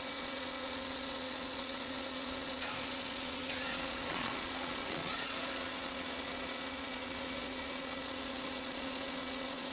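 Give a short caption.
Tornos Schaublin 65 CNC lathe running: a steady machine hum with a constant tone over a hiss, and a few brief rising and falling whines as its turret and axes move.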